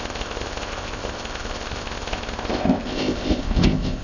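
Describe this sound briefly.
Stuck dump truck's diesel engine running, a steady low rumble.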